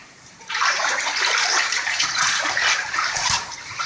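Shallow floodwater splashing and sloshing around wading feet, starting about a second in and continuing as an irregular watery wash.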